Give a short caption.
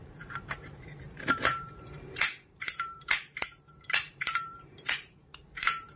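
High-polish brass Zippo lighter's hinged lid flicked open and snapped shut over and over.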